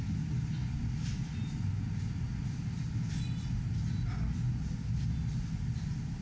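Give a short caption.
Low, steady rumbling ambience inside a grocery store, with faint scattered clicks and knocks.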